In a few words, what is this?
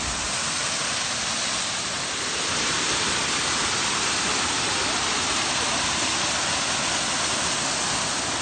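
stream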